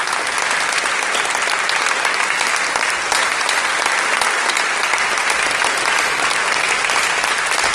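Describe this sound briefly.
Concert audience applauding: dense, steady clapping throughout.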